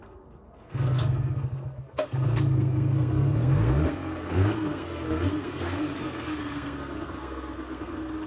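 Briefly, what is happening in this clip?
1978 Polaris Cobra 440 snowmobile's two-stroke twin engine.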